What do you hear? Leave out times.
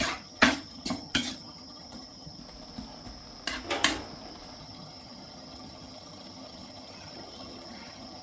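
Large knife chopping greens on a wooden chopping board.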